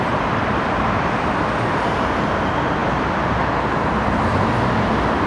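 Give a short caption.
Steady hum of city road traffic, cars and buses blending into one continuous wash, with a few faint, brief high sounds now and then.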